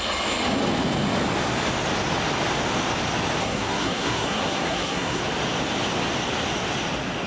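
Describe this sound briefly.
Series E6 and E5 Shinkansen coupled set passing through the station at speed.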